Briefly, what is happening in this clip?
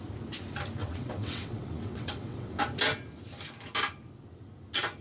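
Metal hand tools (wrenches and pliers) clinking and knocking as they are set down and handled on a metal stand: a handful of separate sharp clanks.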